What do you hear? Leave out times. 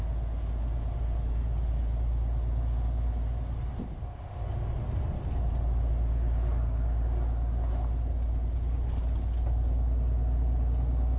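MAN TGX 470 truck's straight-six diesel engine running steadily under way, heard inside the cab with a deep rumble and road noise.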